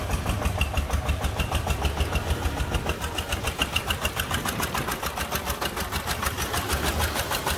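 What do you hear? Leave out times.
Công nông farm truck's single-cylinder diesel engine chugging with a fast, even beat.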